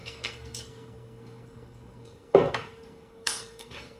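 A whisk clicking and knocking against a mixing bowl while thick batter is worked, with one loud knock about two and a half seconds in and a short scrape soon after. A faint steady hum runs underneath.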